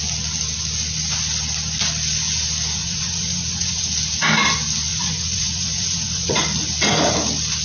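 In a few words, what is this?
frying pan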